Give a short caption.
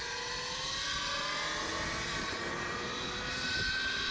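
Electric motor of a KTM Freeride E-XC enduro bike whining under way.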